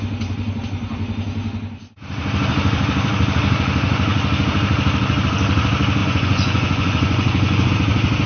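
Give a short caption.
A small engine running steadily.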